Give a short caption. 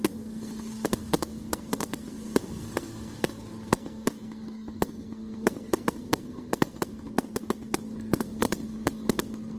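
Fireworks display.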